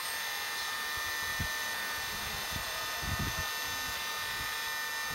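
Steady electrical buzz and hum from the camcorder itself, with wind gusting on the microphone now and then.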